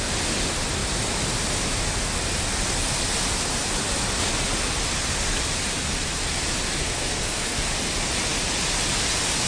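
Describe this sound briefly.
Steady rush of ocean surf breaking on a sandy beach, mixed with wind buffeting the microphone.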